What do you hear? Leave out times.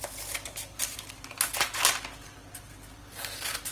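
Scissors cutting through paper pattern sheets in irregular runs of snips, with the paper rustling as it is turned, over a steady low hum.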